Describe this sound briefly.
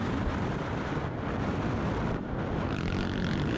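Dirt bike engine at racing speed on a motocross track, its pitch climbing and dropping over and over as the rider works the throttle and gears, with wind hissing over the helmet-mounted camera.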